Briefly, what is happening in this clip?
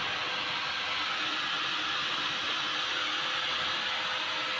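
Handheld electric angle grinder running against a rusty steel frame: a steady hiss of grinding over the motor's whine.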